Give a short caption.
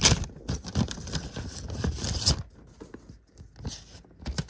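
A bag being opened and its contents handled.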